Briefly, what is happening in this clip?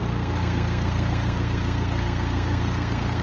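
Diesel engine of a Donkey M13-5K truck-mounted forklift running, its speed rising and falling as the operator works the controls.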